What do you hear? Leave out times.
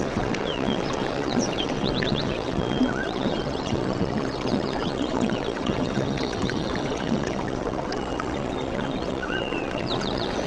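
Steady rushing ambience like flowing water.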